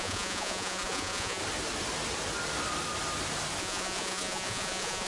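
Steady, even hiss of background noise, with a faint short tone about two and a half seconds in.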